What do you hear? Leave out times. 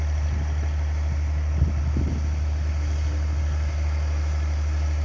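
Steady low engine-like hum that does not change in level or pitch.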